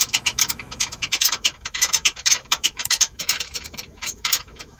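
Ratchet wrench clicking in quick runs of sharp metallic ticks as nuts are tightened on the boat trailer's winch-post U-bolts.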